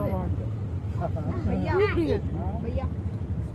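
Auto-rickshaw engine running with a steady low drone heard from inside the crowded cab, under passengers' voices talking.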